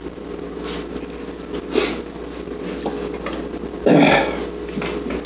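A single short burp from one of the diners about four seconds in, against quiet room sound with a few soft small noises.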